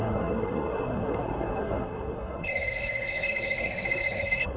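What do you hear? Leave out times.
A loud, steady noise throughout.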